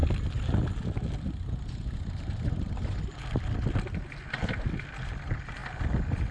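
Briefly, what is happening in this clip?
Mountain bike ridden along a dirt trail: a steady rumble of wind on the handlebar camera's microphone and tyre noise, broken by frequent knocks and rattles from the bike as it rolls over bumps.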